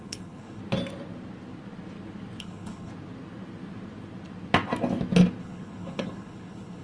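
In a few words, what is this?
SIM card holder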